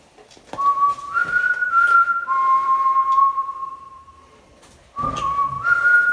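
High whistling tones in two bouts, about a second and about five seconds in. Each bout holds two steady pitches that overlap for about a second, then one lower pitch carries on alone.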